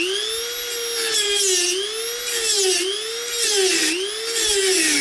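Dremel rotary tool with a cut-off wheel spinning up to a high whine, then cutting into the device's metal casing. About once a second the wheel bites with a grinding hiss and its pitch drops under the load, then recovers.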